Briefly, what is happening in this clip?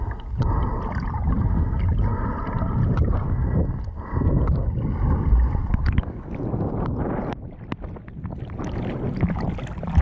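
Muffled underwater water noise picked up by a camera moving through the sea.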